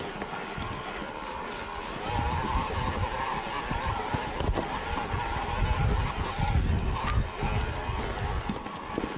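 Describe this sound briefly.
Mountain bike climbing a rocky singletrack, its tyres crunching over loose stones and dirt, with irregular low knocks from the bumpy ground.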